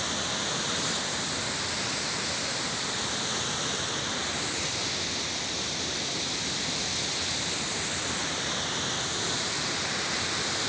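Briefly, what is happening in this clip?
Waterfall pouring into its rock plunge pool, a steady, even rush of water.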